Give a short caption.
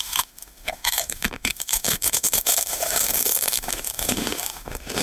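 Potato chips being bitten and chewed: crisp, irregular crunching and crackling.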